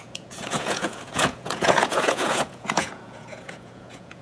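Packaging being handled: scratchy rustling and crinkling of plastic and cardboard as a coiled power cable is lifted out of a box, in a quick run of bursts that dies down about three seconds in.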